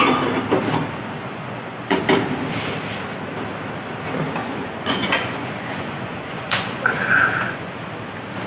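Metal tongs and a wire grill basket clicking and knocking against a gas stove's burner grate while a green chilli that dropped through is fished out, a few sharp clicks spread out over a steady hiss from the lit burner. A short squeak near the end.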